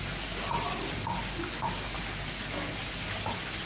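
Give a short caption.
Wooden pestle pounding chopped tomato, chilli and herbs in a clay bowl to make Gazan dagga salad.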